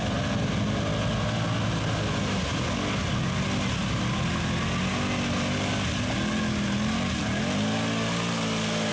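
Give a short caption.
Can-Am Outlander ATV engine revving up and down hard as the quad churns through a deep mud hole, with mud and water splashing.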